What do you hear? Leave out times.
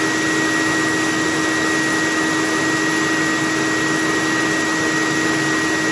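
Shop vac switched on.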